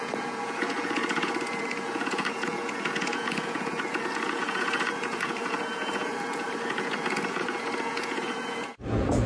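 A spatula stirring egg yolks and cream cheese in a ceramic bowl: soft scraping with irregular clicks of the utensil against the bowl's sides, over a faint steady hum.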